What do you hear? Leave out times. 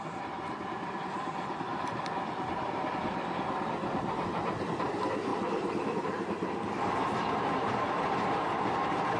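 Electric streetcar running on its rails, drawing steadily closer and louder.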